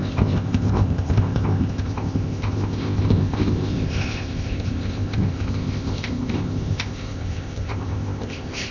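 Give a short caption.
A load of sugar beets sliding and tumbling out of a tractor trolley tipped up on a lift: a steady heavy rumble with many small knocks and clatters.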